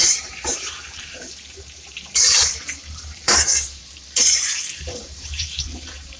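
A metal spatula scraping and knocking against a kadai while stirring diced potatoes frying in oil. The sound comes as several separate strokes: sharp clinks and longer rasping scrapes.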